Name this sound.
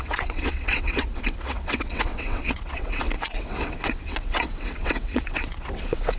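chewing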